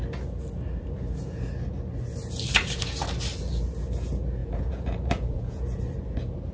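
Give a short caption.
Soft rustling and rubbing of paper planner pages being handled and smoothed by hand on a cutting mat.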